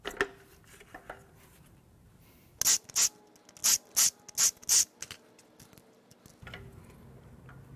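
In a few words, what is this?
ratchet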